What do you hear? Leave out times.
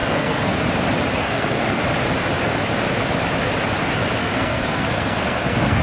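Rain falling steadily, an even hiss.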